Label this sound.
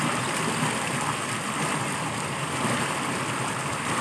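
ambient noise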